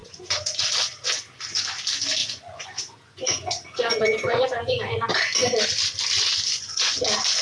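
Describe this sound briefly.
Water running and splashing in uneven bursts, with small clinks and kitchen handling noise, as a thickener is mixed with water in a cup.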